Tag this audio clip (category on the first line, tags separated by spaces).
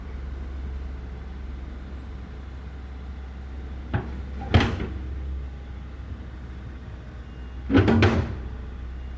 Soundscapes > Urban
machinery beeps vehicles field recording ambience wind construction